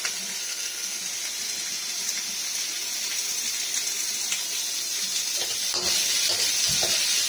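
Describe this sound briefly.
Onion, garlic, ginger and carrot pieces stir-frying in a steel wok: a steady sizzle.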